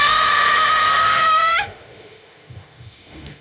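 A single high-pitched vocal shout, held steady for about two seconds, bends up in pitch and cuts off suddenly. Only a faint low background with a few soft thumps is left after it.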